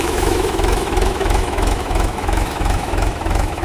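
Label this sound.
tractor engine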